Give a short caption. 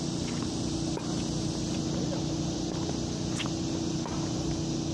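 Tennis ball struck by rackets and bouncing on a hard court during a baseline rally.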